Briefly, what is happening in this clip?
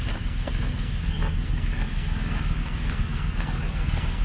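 Footsteps crunching on a gravel path at a walking pace, over a steady low background rumble.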